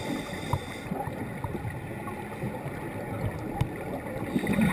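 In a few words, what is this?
scuba bubbles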